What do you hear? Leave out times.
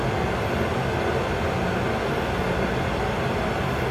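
Steady rushing airflow noise with a low hum in a Boeing 737 flight-simulator cockpit, gliding with both engines failed and the landing gear down.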